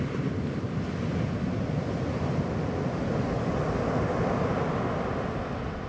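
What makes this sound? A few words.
ocean waves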